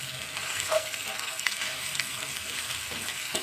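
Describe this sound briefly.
Sliced onions sizzling in hot oil in a non-stick wok while a spatula stirs them, scraping and tapping the pan now and then.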